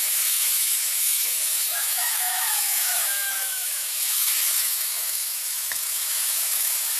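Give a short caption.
Wild field mushrooms frying in hot oil in a wok: a steady sizzle, with a wooden spatula stirring and now and then tapping or scraping the pan.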